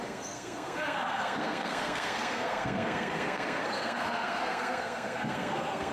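Indistinct voices of ball hockey players echoing in a gymnasium, with three short thuds on the hardwood floor; the loudest comes about three seconds in.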